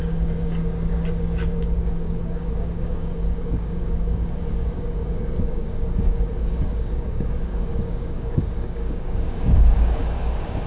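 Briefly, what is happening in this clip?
Steady low rumble and constant hum inside the cabin of a Boeing 717 standing on the ground.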